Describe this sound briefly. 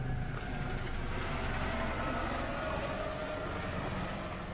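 A few knocks.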